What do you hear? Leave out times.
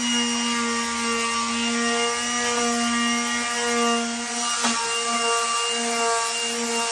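Electric palm sander running against a wooden roosting bar: a steady motor hum at one pitch under the scratch of sandpaper on wood.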